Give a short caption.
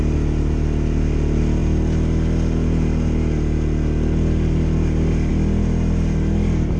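CFMoto ATV engine running steadily under throttle at trail speed.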